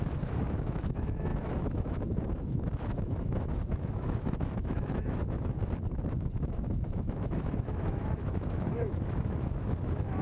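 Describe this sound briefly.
Wind rushing steadily over the microphone of a camera on a horse-drawn chuckwagon at full gallop, with the deep rumble of the running team and wagon underneath.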